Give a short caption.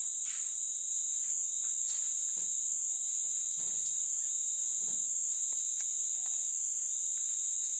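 Insects trilling steadily at a high pitch.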